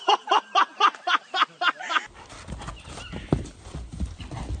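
A person laughing hard in quick rhythmic bursts, about four a second, for two seconds. The sound then cuts to a horse bucking on a lunge line, its hooves thudding on the dirt over a low wind rumble.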